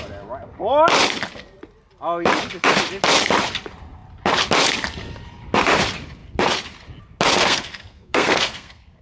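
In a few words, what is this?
gunshot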